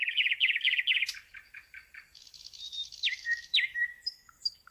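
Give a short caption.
Common nightingale singing a run of varied phrases: fast rapid-fire repeated notes and trills alternating with clear whistled notes.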